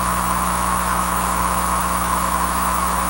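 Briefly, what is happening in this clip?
Steady hiss and low electrical hum, the background noise of an old tape recording.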